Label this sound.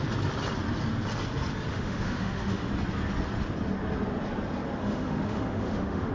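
vehicles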